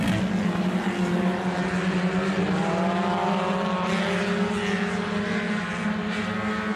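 Several dirt-track stock car engines running hard as the cars race around the oval, with engine pitch rising as cars accelerate about two and a half seconds in.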